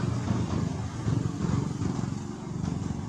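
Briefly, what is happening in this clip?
Low, pulsing rumble of an engine running, rising and falling in level.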